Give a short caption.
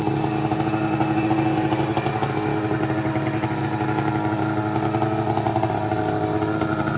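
Small gasoline engines running steadily: a two-stroke snowmobile engine idling with a small single-cylinder mini bike engine running close by, both freshly pull-started.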